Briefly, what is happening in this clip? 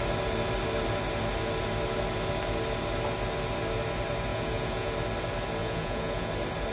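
A steady, dense drone made of many held tones over a noisy hiss.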